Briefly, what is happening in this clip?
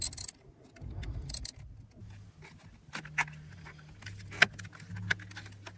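Small socket ratchet clicking in short bursts as the starter battery's terminal nut is tightened.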